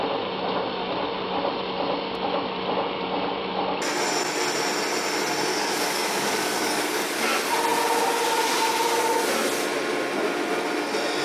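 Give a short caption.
A machine tool cuts a coarse helical worm thread into a steel shaft: a steady mechanical hum with several held tones.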